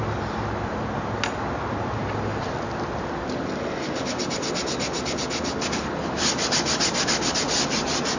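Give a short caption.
Rust being scrubbed by hand off the rusty bed of an Atlas lathe.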